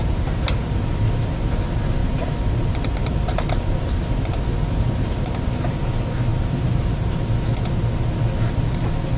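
Computer mouse clicking at irregular intervals, sharp clicks that sometimes come in quick pairs or threes, over a low steady hum.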